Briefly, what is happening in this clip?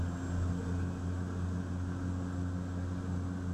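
Steady drone of a DHC-6 Twin Otter's turboprop engines and propellers, heard inside the cabin: a low hum with evenly spaced overtones and a regular throb, over a wash of airflow noise.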